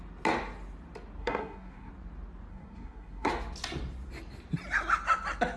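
Wooden whack-a-mole cat toy knocking as its wooden pegs are pushed up and the cat swats at them: a few single sharp knocks, then a quick run of knocks and clicks in the last two seconds.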